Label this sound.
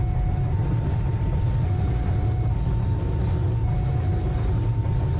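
crossing siren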